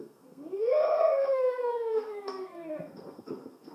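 A long howl, about two and a half seconds, that rises quickly and then slides slowly down in pitch.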